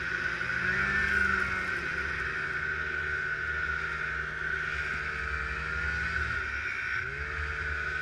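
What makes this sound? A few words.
snowmobile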